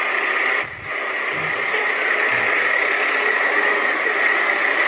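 Fire department aerial ladder truck pulling out, its diesel engine running as a steady, noisy drone, with a short knock about a second in.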